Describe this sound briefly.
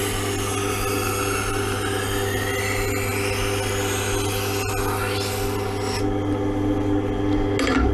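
Knife blade drawn back and forth across the turning wheel of a Tormek grinder in its knife jig: a steady motor hum under a rubbing, grinding scrape whose pitch slides up and down with each pass.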